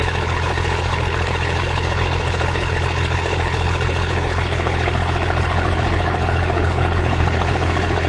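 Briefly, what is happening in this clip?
1989 Cummins 12-valve 5.9 L inline-six diesel starting from cold.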